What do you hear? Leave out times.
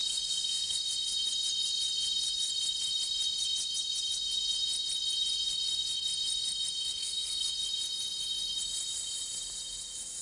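Sustained high-pitched chirring drone of very rapid, even pulses, like an insect chorus, from an experimental designed soundtrack.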